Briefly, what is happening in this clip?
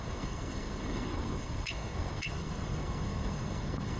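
Common redshank giving its alarm call.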